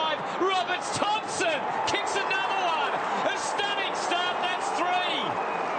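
Stadium crowd cheering a goal, with many overlapping shouts rising and falling over a steady roar.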